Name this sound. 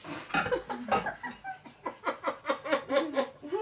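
laughter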